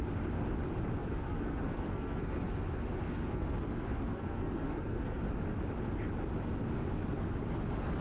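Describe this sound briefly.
Steady outdoor street noise: motor traffic passing with a heavy low rumble.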